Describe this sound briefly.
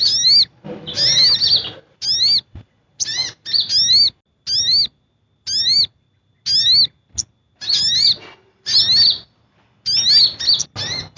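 Lure recording of sunbirds calling in agitation, the sogon (sogok ontong) mixed with the konin (kolibri ninja).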